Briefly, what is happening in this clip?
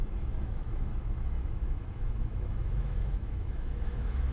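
A steady low rumble.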